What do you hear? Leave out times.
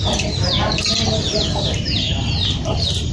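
Water poured from a plastic scoop splashing over a horse's coat and onto the wet ground.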